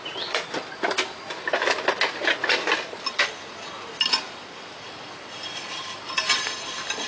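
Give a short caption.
Shiny plastic sheeting crinkling and rustling as it is handled and bound with thin wire.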